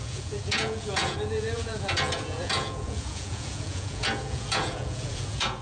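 Street-food cooking: about eight sharp knocks of cooking utensils, irregularly spaced, over steady sizzling and a low hum.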